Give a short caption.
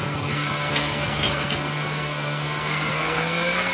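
Snowmobile engine running steadily as it travels along a groomed slope.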